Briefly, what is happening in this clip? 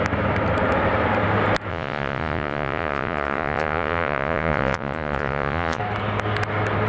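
Swiss Air Force AS532 Cougar helicopter ground-taxiing, its twin turboshaft engines and main rotor running with a steady hum and whine.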